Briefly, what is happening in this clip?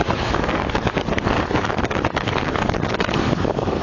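Small gasoline motor scooters running along a road.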